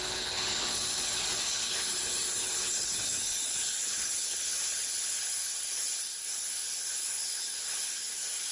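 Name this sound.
miter saw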